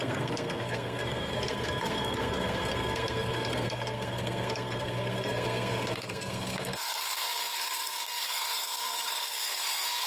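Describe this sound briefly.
Bench drill press running and boring into a wooden handle scale.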